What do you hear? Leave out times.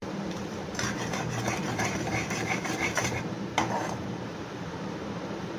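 Steel spatula scraping and stirring across the bottom of a pan in irregular strokes, over the steady hiss of jaggery syrup boiling as the jaggery dissolves in the water.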